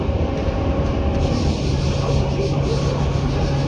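Tobu 10030 series electric train running, recorded inside the car beside its circuit breaker: a steady rumble of wheels on rail with a constant low hum from the car's equipment.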